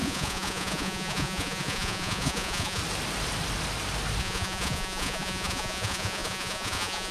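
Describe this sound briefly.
Heavy rain falling steadily on wet paving during a thunderstorm.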